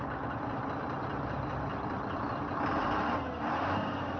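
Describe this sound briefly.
Hino P11C six-cylinder diesel truck engine starting up and running, rising and falling in speed a few times.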